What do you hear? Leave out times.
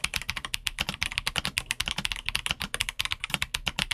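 Continuous fast typing on an XVX S-K80 mechanical keyboard with Outemu Clear Black linear switches and PBT dye-sub keycaps: a dense stream of keystroke clacks.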